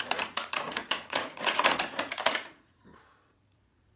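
Stiff clear plastic blister packaging crackling and clicking as a toy dinosaur and its tail are pulled out of it: a dense run of sharp clicks that stops about two and a half seconds in.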